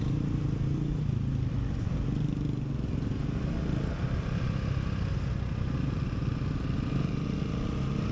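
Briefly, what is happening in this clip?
Motorcycle running at riding speed, its engine a steady low note that carries on without a break.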